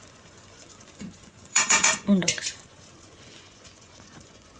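Serving spoon knocking against the aluminium pot of an electric rice cooker: a few quick clinks close together about two seconds in.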